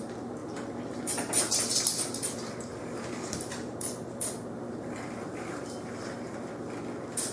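Metallic clinking and rattling as a cocker spaniel puppy tugs and shakes a pull-string cat toy: a quick flurry about a second in, a few single clinks after that, and a thump near the end, over a steady low hum.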